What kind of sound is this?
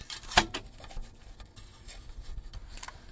reel to reel tape machine tape and spool handling threading4 latch mechanism
reel, spool, handling